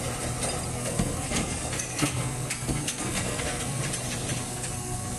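Steady machinery hum with a constant hiss, and a few short sharp knocks about one to three seconds in as sengon logs are handled.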